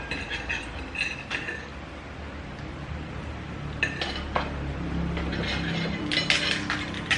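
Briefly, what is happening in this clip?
Clinks and knocks of plates and eating utensils at a meal.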